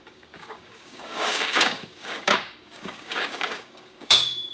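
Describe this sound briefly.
Heavy rolled tent fabric rustling and sliding as it is unrolled and handled on the camper platform, with a few sharp knocks.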